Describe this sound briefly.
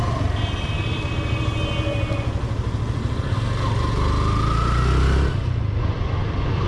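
Motorcycle engine heard from the rider's seat, pulling away from a stop and accelerating: its pitch rises through each gear and drops back at the shifts, over a steady low rumble.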